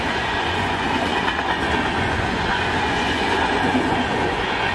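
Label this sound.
train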